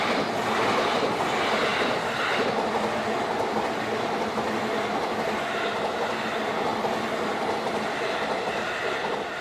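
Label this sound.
train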